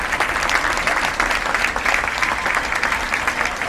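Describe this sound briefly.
Audience applauding: many hands clapping steadily and densely.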